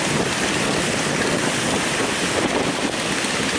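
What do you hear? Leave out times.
Heavy surf breaking and rushing on the beach, with strong wind buffeting the microphone.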